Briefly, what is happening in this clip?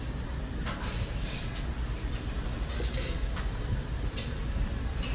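Small wheels rolling over stone-tile paving, a steady low rumble with scattered clicks and knocks.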